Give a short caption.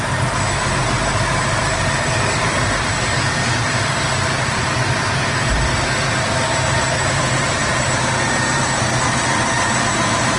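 Jagenberg Diana folder-gluer running: a steady, dense mechanical noise from its belts and rollers, with a few steady hum tones underneath.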